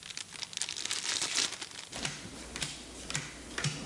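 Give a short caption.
Scattered small clicks and rustles of cards and game pieces being handled on a board game.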